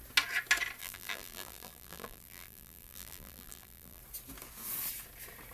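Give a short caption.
Hard plastic clicking and scraping as the hinged clips on a Red Ranger helmet replica's shell are pushed and the shell is worked open.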